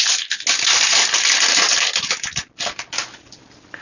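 A plastic trading-card pack wrapper being torn open and crinkled in the hands. It gives a run of crackling rustles that dies away about two-thirds of the way through.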